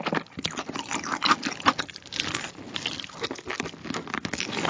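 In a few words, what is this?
chewing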